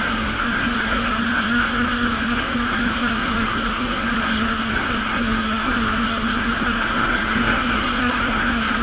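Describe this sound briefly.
Jet ski engine running steadily at speed, a constant drone over the hiss of water spray.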